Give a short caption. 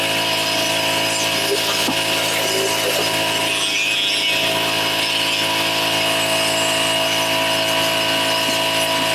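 Pressure washer running steadily, its high-pressure water jet hissing on concrete pavers.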